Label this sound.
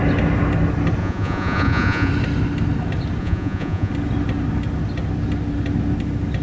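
turn signal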